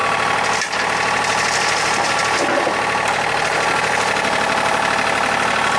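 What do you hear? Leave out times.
Diesel engine of a TYM T413 sub-compact tractor running steadily as its loader grapple is worked through the ground.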